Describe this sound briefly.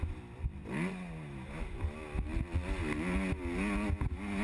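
Motocross dirt bike engine heard on board, revving up and falling off over and over as the rider accelerates, shifts and rolls off around the track. Short knocks and clatter come from the bike over rough ground.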